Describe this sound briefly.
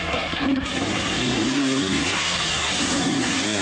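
Off-road enduro motorcycle engine revving hard and constantly rising and falling in pitch as the throttle is opened and chopped through a timed test section.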